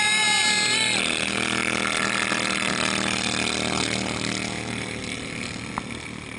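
Racing lawn tractor's small engine running hard close by at first, then fading steadily as the mower drives away across the ice.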